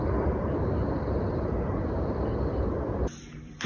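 Steady outdoor background noise, mostly a low rumble with no distinct events, cutting off abruptly a little after three seconds in.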